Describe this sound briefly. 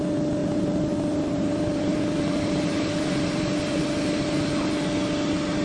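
UA48 automatic tool-change woodworking CNC router running with its dust extraction: a steady airy rush with a constant hum of two tones.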